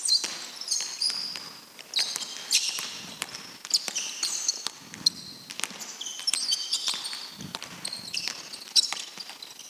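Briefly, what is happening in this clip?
A basketball being dribbled on a hardwood court in irregular bounces, with sneakers squeaking on the floor as the ball handler and the defender shuffle and change direction.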